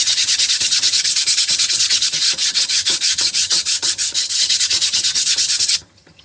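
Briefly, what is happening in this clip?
Green abrasive sheet rubbed by hand over the flat face of a round aluminium block in rapid, even back-and-forth strokes, scuffing off the tarnish.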